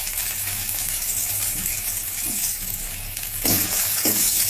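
Oil sizzling steadily in a kadai where green chillies are frying. About three and a half seconds in, peeled garlic cloves go into the hot oil, the sizzle jumps suddenly louder, and a spatula stirs them.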